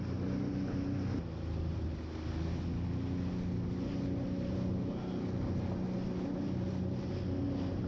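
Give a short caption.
Sea-Doo GTX jet ski running at speed over open sea, its engine a steady low drone under wind buffeting the microphone and the hiss of spray off the hull.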